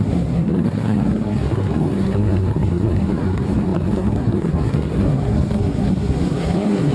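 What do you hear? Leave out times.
DJI Phantom 2 quadcopter's electric motors and propellers running in flight, heard up close from the GoPro mounted on it.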